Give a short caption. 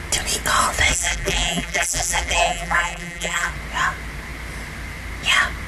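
A woman whispering to herself in short, quiet bursts.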